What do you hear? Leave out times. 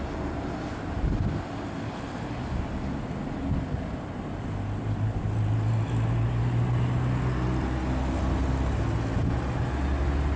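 Road traffic: cars and trucks driving past, with a steady low engine drone and a few light knocks.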